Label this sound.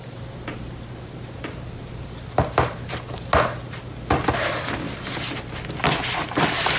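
canvas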